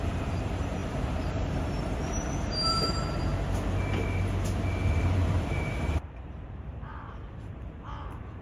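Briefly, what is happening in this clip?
City bus engines running, a steady low rumble with road traffic.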